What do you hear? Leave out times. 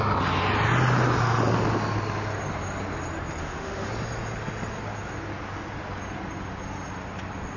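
Steady road traffic, cars going by in a continuous wash of tyre and engine noise.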